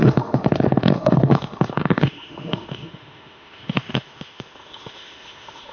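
Heavy storm rain striking a security camera and its housing: a dense wash of noise crowded with sharp drop impacts, which cuts off suddenly about two seconds in, leaving a faint hiss with a couple of clicks.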